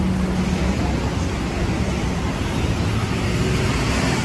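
City street ambience heard while walking: a steady wash of noise with a low rumble of traffic under it.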